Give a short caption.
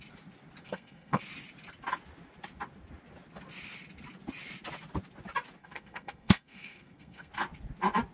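Mountain bike rocking in a homemade wooden manual-machine trainer: irregular knocks and clicks from the tyres and bike against the wooden frame as the rider pulls up onto the rear wheel and drops back, with short bursts of hiss in between.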